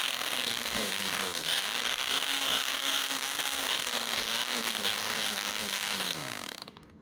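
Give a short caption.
Russian copy of an Elfin 1.49 model diesel engine with an ABC piston, running flat out with its propeller.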